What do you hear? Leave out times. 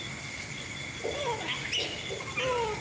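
Pet monkeys giving short arched coos and squeaks.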